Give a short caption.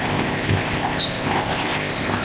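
Steady rushing of a nearby stream, with a few faint brief ticks over it.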